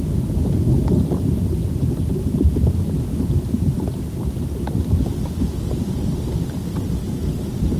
Pergola, Malvern, UK - Ducklings Hatching
Recorded after the mallard heart beat this must be the sound of 10 ducklings peckiing their way out of the shells. Recorded with the same contact mic fixed under the roof planks and a MixPre 3